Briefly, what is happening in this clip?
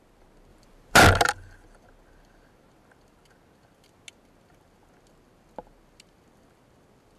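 Wooden band-powered speargun firing underwater.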